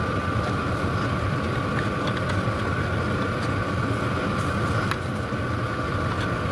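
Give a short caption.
Small three-jaw lathe chuck being handled and turned in the hands with its jaws out: metal rubbing.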